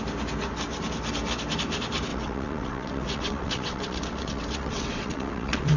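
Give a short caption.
A bone folder rubbing over paper glued onto a cardboard cover, pressing it down as the glue dries: a run of short, dry scratching strokes.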